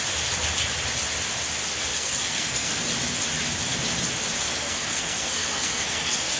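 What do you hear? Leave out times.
Steady rain falling.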